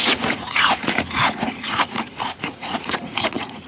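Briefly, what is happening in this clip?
Close-miked crunching and chewing of BHC cheese balls, deep-fried balls with a crisp glutinous-rice shell and a cheese filling.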